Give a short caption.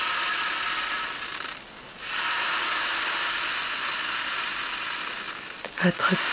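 An ocean drum: beads roll across the inside of a frame drum as it is slowly tilted, giving a soft wave-like wash.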